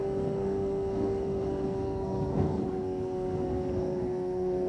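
1992 Honda CBR250RR's inline-four engine, breathing through an aftermarket Musarri exhaust, running at steady high revs with a constant whining note, under a rush of wind noise while riding.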